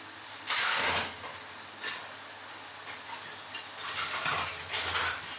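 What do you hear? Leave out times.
Broken bricks and chunks of plaster clattering as demolition rubble is thrown and shifted by hand.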